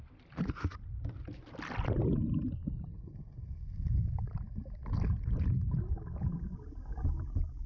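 River water sloshing and gurgling around a half-submerged camera, with irregular splashes, the sharpest about a half and one and a half seconds in and near the end.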